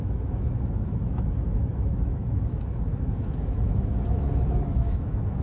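Steady low rumble of a moving car's road and engine noise, heard inside the cabin.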